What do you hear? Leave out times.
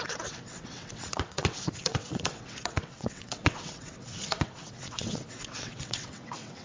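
Hands rubbing and brushing the pile of commercial carpet over a freshly joined seam: a busy run of scratchy rubs and light clicks.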